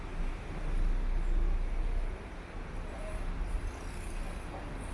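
Low rumble of motor traffic, with a vehicle passing that is loudest from about one to two seconds in and then fades.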